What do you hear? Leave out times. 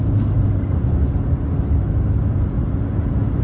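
Ringback tone of an outgoing call heard through a phone's speaker.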